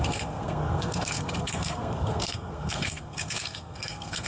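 Scattered small clicks and light rattles from a Hallmark Keepsake Lionel 2348 GP9 diesel locomotive ornament being turned over in the fingers, its loose trucks shifting, coming in irregular clusters.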